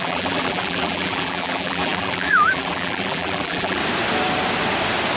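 Mountain stream rushing over rocks in small cascades: a steady, loud wash of water. About two seconds in, a brief whistle-like note dips and rises over it.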